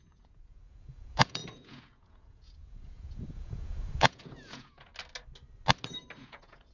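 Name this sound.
rifle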